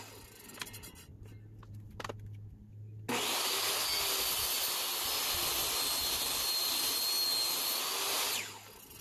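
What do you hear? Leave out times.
DeWalt jobsite table saw running and ripping a treated pine deck board, taking a blade's width off the edge. There are three long runs of cutting.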